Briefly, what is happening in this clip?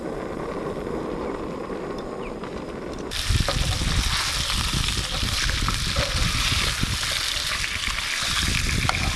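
Fresh-caught fish frying in a pan, a steady sizzle over a low, uneven rumble.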